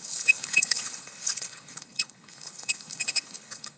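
A digging knife scraping and cutting through soil, roots and dry leaves: a run of crunching scrapes and sharp clicks, the loudest about half a second in.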